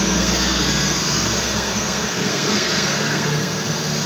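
Steady background hiss and low hum of room noise, with a low rumble that drops away about a second in.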